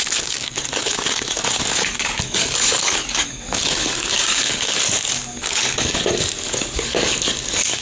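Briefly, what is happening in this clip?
Plastic bags and paper packing crinkling and rustling in the hands as a parcel is unwrapped, in irregular bursts.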